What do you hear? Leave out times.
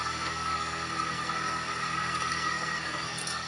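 A steady, unchanging hum with a constant high-pitched whine over it.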